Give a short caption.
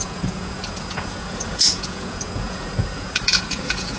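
Hard plastic toy-kit parts being handled and snapped together by hand.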